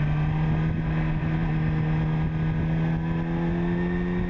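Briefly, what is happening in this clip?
Motorcycle engine running steadily at road speed.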